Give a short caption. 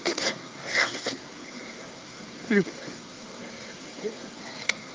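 A ferret licking an ice cream cone: faint, small wet licks with a few sharp clicks.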